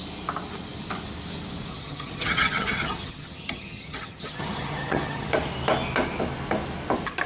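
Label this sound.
stirring pan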